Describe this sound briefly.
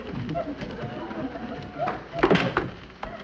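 A woman's wordless, muffled grunts and whimpers, with a few knocks as the wooden chair she is tied to bumps the floor while she hobbles.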